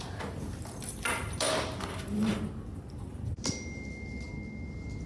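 Two short, loud noises, then a sharp click followed by a steady high-pitched ping that keeps ringing.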